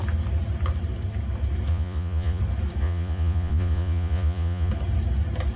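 Cashew nuts deep-frying in oil over low heat: a steady bubbling sizzle with scattered small pops, as wooden chopsticks stir them. A single dull thump comes a little before four seconds in.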